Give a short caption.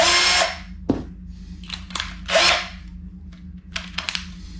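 Cordless drill running in several bursts.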